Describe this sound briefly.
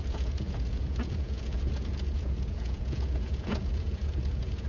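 Rain pattering on a car's windscreen over the steady low rumble of the car driving on a wet road, heard inside the cabin, with scattered sharp ticks of drops hitting the glass.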